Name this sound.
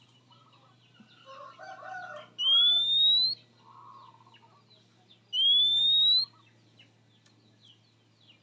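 magpie-robin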